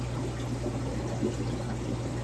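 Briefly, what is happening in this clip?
Steady trickling and pouring of circulating water in a large overflow aquarium, with a steady low hum underneath.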